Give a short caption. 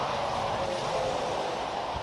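Tractor-trailer passing at highway speed: a steady rush of tyre and engine noise.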